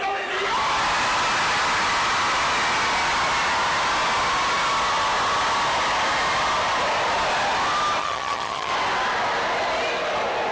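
A theatre audience bursting into loud laughter and cheering just under a second in and holding at a steady roar, with a high voice whooping above the crowd.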